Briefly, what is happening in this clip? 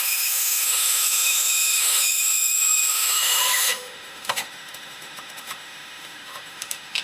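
Bandsaw cutting a wooden board.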